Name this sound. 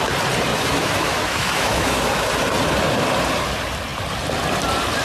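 waves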